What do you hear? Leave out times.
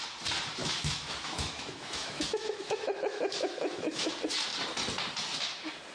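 Seven-month-old Labradoodle puppy scrabbling at a jacket on a laminate floor: many quick clicks and knocks of claws and feet, with fabric rustling.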